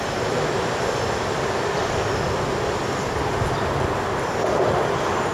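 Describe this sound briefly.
Steady rumble of vehicles on an elevated structure overhead, heard from underneath.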